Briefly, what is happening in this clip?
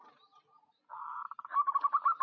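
Zebra dove (perkutut) cooing.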